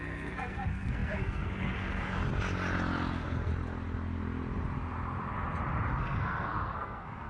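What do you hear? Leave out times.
Small motorbike engine revving and labouring as it pulls on a rope tied to a wooden pole.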